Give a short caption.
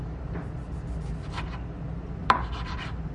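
Kitchen knife slicing through a tomato on a wooden cutting board: soft cutting and rubbing.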